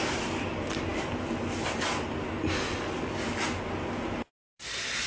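Soft rustling and handling noise in a small tiled room, with a few faint knocks. The sound cuts out briefly near the end, and then a steady hiss of running shower water begins.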